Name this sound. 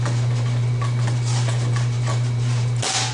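air rifle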